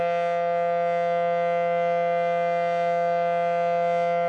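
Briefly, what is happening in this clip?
Federal Signal SD-10A outdoor warning siren sounding a steady alert signal at full speed, a loud held chord of several tones that neither rises nor falls.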